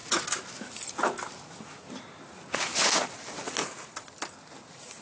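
A few scattered crunches and knocks of people moving about on frozen, icy ground, about half a dozen in all, the longest about two and a half seconds in.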